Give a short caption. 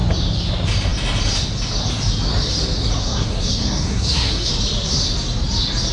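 Outdoor ambience: birds chirping over a steady low rumble.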